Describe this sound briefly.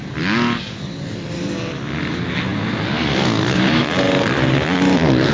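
Two-stroke motocross bike engines revving up and dropping back again and again, more than one bike at a time.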